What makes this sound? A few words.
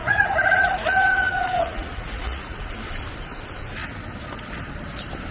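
rooster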